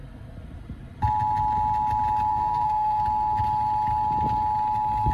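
Emergency Alert System two-tone attention signal (853 Hz and 960 Hz sounded together), a steady, unbroken dual tone that cuts in abruptly about a second in, heard through a car's FM radio speakers over a low cabin rumble.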